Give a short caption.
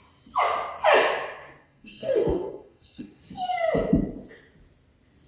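Dog whining and yelping.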